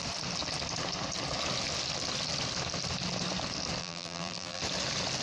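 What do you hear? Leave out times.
Breaded chicken nuggets deep-frying in hot oil: a steady sizzle with fine crackling.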